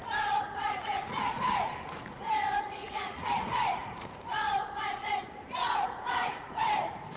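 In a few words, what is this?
cheer chant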